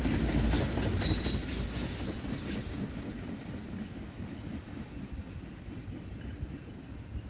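Freight train tank cars rolling by on a curved track, wheels rumbling and clacking, and the sound fades as the end of the train moves away. A thin, high wheel squeal sounds from about half a second in, for around two seconds.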